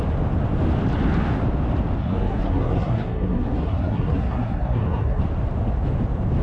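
Steady road and wind noise of a moving car: a dense, deep rumble that holds even throughout.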